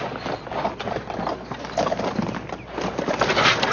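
A horse's hooves clattering and thudding irregularly on hard ground as it is worked, with a short high whinny starting near the end.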